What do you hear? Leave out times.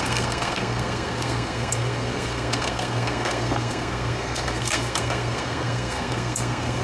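Scattered small clicks and taps of metal and plastic parts as a Nakamichi DR2 cassette deck's tape transport mechanism is handled while a new capstan belt is worked around its pulleys.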